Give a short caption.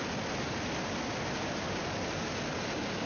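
Fast white water of the Merced River rushing through rapids at the drop-off above Nevada Fall: a loud, steady rush with no breaks.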